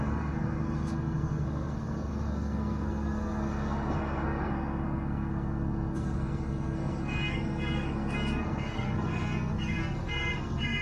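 Double-decker bus engine running steadily, heard from the upper deck as a low, even hum. About seven seconds in, a run of about eight short high beeps sounds, two a second, for about four seconds.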